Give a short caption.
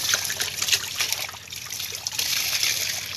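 Water being poured and splashed by hand over live magur (walking catfish) in a wicker basket.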